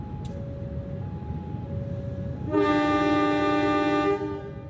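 Horn of a KAI CC 201 diesel-electric locomotive (GE U18C) sounding one blast of about a second and a half, several notes at once, over a low rumble. A two-note alternating chime goes on in the background throughout.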